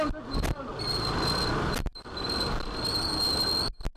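Loud street traffic noise in a narrow lane, with motor scooters riding past close by and a thin, steady high whine throughout. A few brief voices come in the first second.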